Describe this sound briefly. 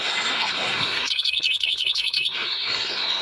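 Dense chorus of songbirds singing.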